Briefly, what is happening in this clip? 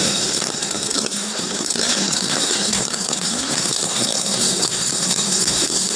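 Electric arc welding: the arc crackling and sizzling steadily, with a constant low hum underneath.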